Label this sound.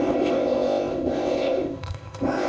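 train horn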